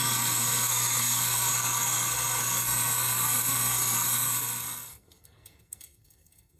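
Commercial in-store coffee grinder running, a steady motor hum with the hiss of whole beans being ground and poured into a can. About four and a half seconds in it cuts off suddenly, leaving faint crackling of a wood fire in a fireplace.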